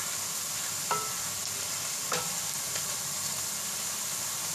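Sliced onions sizzling steadily in hot oil in a pan, frying towards light brown, with a spatula ticking against the pan a few times as they are stirred.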